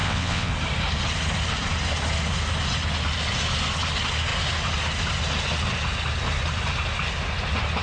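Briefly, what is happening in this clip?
Distant double-headed steam train, two 2-8-0 Consolidation locomotives hauling carriages, running away from the listener, its sound fading slowly.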